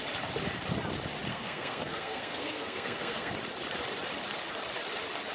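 Shallow water running steadily across the stone basin of the Louvre pyramid fountains, with a brief low rumble about half a second in.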